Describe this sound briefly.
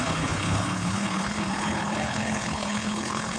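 Demolition-derby pickup truck engines revving repeatedly.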